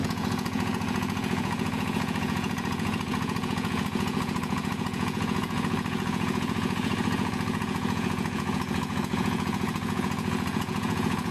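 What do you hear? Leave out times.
Công nông farm truck's single-cylinder diesel engine idling steadily.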